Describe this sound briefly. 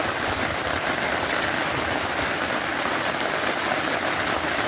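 Steady rain falling on wet ground and standing water, an even hiss.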